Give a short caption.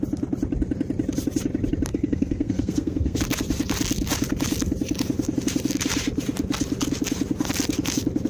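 Small two-stroke engine idling with a steady, even putter.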